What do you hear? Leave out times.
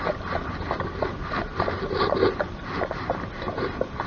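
Shod hooves of horses walking on a wet tarmac lane.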